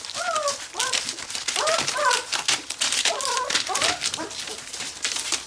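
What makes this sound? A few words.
puppy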